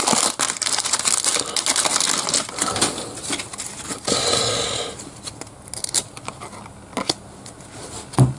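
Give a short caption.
Foil trading-card pack wrapper crinkling and tearing, with cards rustling as they are handled.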